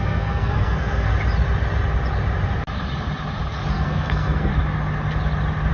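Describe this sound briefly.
Large diesel engine of a mobile crane running steadily under load while it lifts a rooftop unit.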